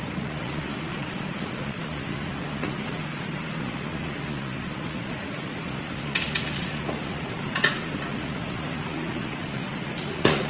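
A few light clicks of a screwdriver and small metal parts against a sewing machine motor's housing as the carbon-brush screws are worked loose, the sharpest about a second before the end, over a steady room hum.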